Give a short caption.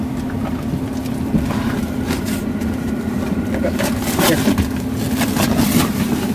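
A Tesla's climate system running in dog mode, its fan a steady hum in the closed cabin as it keeps cooling the car.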